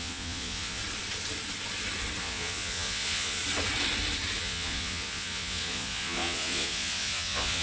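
Chopped courgettes sizzling hard in oil in a frying pan over a high gas flame, stirred and tossed with two wooden spoons. It is a steady hiss of very high heat, searing and browning the pieces without letting them give off water.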